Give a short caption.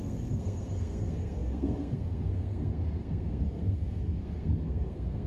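Passenger train running, heard from inside the carriage: a steady low rumble with a few faint clicks from the rails.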